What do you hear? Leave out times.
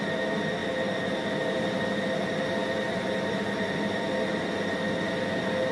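Electric meat band saw running with a steady whine as it cuts through frozen pork.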